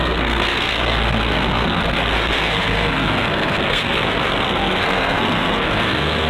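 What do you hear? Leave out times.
Model airplane's .90 two-stroke glow engine, heard from a camera on the plane under a heavy rush of wind.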